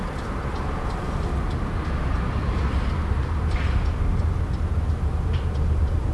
inner yard with pigeons and train
5 February 2011, 06:26